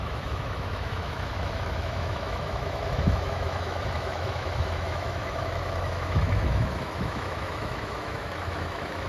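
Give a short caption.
International ProStar's Maxxforce diesel engine idling steadily, with occasional louder low rumbles.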